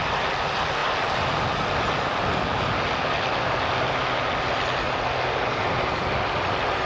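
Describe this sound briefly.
Army Air Corps helicopters, a Westland Lynx AH1 and Aerospatiale Gazelles, flying low: a steady turbine whine over the rotor and engine noise.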